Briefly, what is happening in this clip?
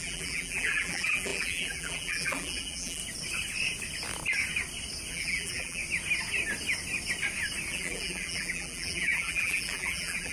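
A large flock of young broiler chicks peeping continuously, many short high calls overlapping, with a few louder ones standing out now and then.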